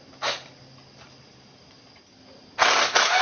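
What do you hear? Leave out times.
Metal clicks and clinks of hand tools and bolts on an air compressor's motor housing as its rear-cover bolts are taken out. The sharp knocks come in short clusters.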